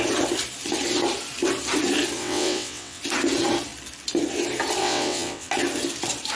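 A slotted metal spatula stirring and scraping raw rice around an aluminium pot as the rice is dry-fried with onions and spices, in a series of irregular scraping strokes with the grains rustling between them.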